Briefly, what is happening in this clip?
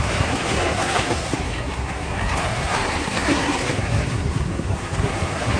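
Small sea waves lapping and washing over rocks and stones at the shoreline, swelling and ebbing as each wave breaks. Wind rumbles on the microphone.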